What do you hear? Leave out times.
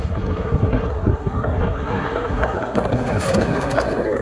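Riding an electric Onewheel over a dirt path: wind rushing over the phone's microphone and the board's tyre rolling over the dirt, with a steady hum underneath.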